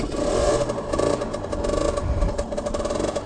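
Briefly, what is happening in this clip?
Aprilia motorcycle engine running as the bike pulls away and rides slowly, its revs rising and falling several times.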